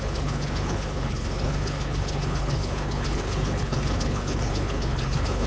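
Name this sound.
car engine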